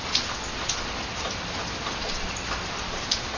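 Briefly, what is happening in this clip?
Rain falling steadily, with sharp single drops striking now and then, and spells where it grows louder.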